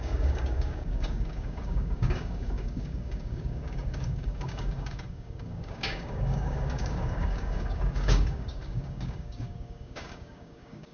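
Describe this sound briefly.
Hand pallet jack being moved across the store floor: a continuous low rumble with rattles and knocks.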